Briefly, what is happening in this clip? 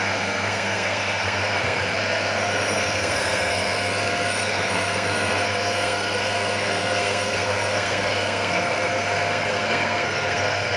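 Electric coffee grinding machine running steadily as it grinds roasted coffee beans to powder. A motor hum sits under a high whine that wavers slowly up and down in pitch.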